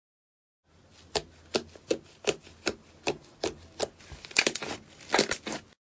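Thick lavender slime being pressed and stretched by hand, giving a run of sharp, wet clicks and pops about two or three a second, quicker near the end, as trapped air bursts in the slime. The popping starts about half a second in and stops suddenly about a second before the end.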